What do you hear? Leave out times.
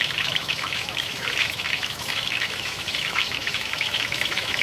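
Steady, even crackling sizzle of food frying in oil.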